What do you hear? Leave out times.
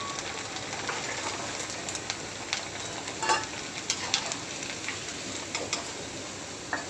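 Sabudana vadas deep-frying in hot oil in a kadai, a steady sizzle with a few clicks of a slotted steel spoon.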